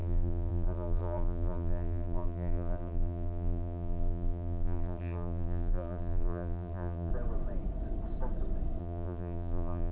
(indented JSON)
{
  "title": "Cherbourg, France - The Sunken Hum Broadcast 286 - The Ferry Sounds Like A Ray Bradbury Novel - 13 Oct 2013",
  "date": "2013-10-13 21:45:00",
  "description": "Taking the ferry from Cherbourg in France to Rosslare in Ireland. The voice coming over the pa sounded very like something out of an old 1984-esque sci fi novel",
  "latitude": "49.65",
  "longitude": "-1.62",
  "timezone": "Europe/Paris"
}